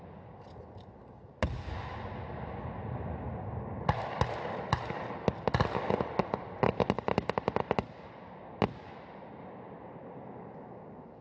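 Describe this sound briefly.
Aerial firework shells bursting: three heavy booms, each fading away in a long rolling echo, with scattered sharp cracks between them and a dense run of rapid crackling pops in the later part.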